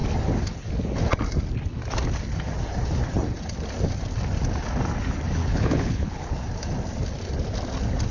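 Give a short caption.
Wind buffeting an action camera's microphone over the rumble of a Giant Reign 1 full-suspension mountain bike's tyres rolling fast on a dirt and gravel trail. Sharp rattles and knocks from the bike over rough ground are scattered through it.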